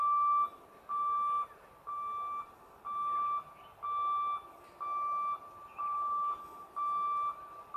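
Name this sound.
level crossing alarm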